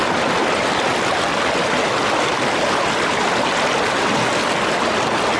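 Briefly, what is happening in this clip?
Fast-flowing stream water rushing steadily over rocks and churning around a small 3D-printed Archimedes screw turbine held in the current.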